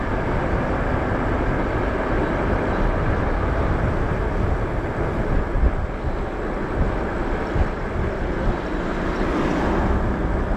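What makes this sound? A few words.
e-bike riding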